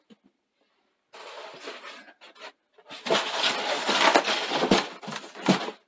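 Polystyrene foam packing being pulled out of a cardboard box. Rustling at first, then loud dense scraping and squeaking of foam against foam and cardboard from about halfway in.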